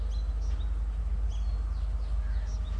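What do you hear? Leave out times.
Birds chirping in short scattered calls over a steady low rumble.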